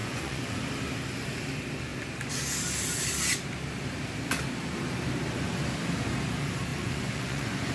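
A small electric screwdriver whirs for about a second while driving a screw on a 2.5-inch SSD's metal drive caddy. About a second later comes a single sharp click. A steady low hum runs underneath.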